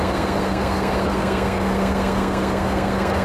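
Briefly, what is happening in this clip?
Steady background noise with a constant low hum throughout, and a few faint, short high chirps. The muskrat's chewing is not picked out above the noise.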